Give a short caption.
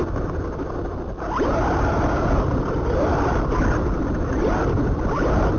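Feiyue Eagle RC buggy driving over rough ground: its electric motor and gears whine up and down with the throttle over a steady rumble of tyres and chassis.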